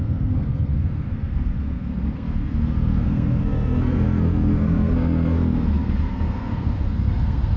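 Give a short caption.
Road traffic.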